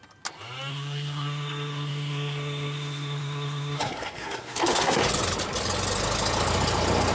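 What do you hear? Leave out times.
Small single-engine Cessna's piston engine being started from the cockpit.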